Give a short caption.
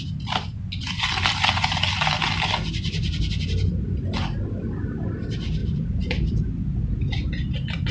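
A wooden stick stirring and scraping a gritty, wet mix of cement and crushed brick against a plastic scoop, in long scraping strokes with short breaks between them.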